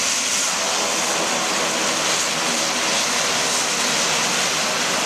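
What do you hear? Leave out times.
Twin-turboprop Dornier 228's engines and propellers running loud and steady as it taxis up the runway and onto the apron after landing.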